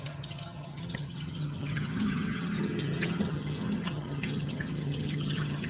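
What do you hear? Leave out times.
Water running from an outdoor tap and splashing as someone washes hands and face under it for ablution.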